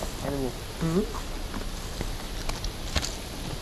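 A man's voice for about the first second, then low background noise with a few faint clicks.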